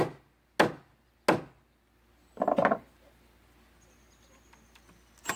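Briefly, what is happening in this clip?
Claw hammer driving a toenailed nail into wood.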